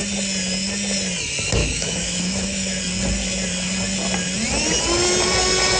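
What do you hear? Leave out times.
LEGO Technic electric motor whining as it drives the gear train and wheels of a FWD/RWD/AWD mode selector mechanism.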